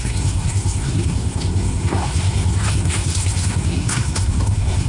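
Light splashing and dripping of water in a plastic tub as a small child dips a rag and lifts it out, with a few small clicks, over a steady low rumble.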